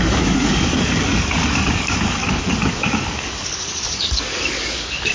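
Small motorboat's outboard motor running some way off on the river. It is a low rumble that fades away about halfway through, with faint birdsong and one sharp click near the end.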